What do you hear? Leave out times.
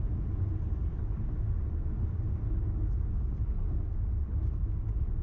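Car travelling along a highway: a steady low rumble of road and engine noise that holds even throughout.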